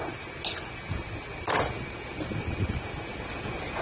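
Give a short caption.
Hands handling insulated wires on a workbench: light rustling with three sharp clicks or taps.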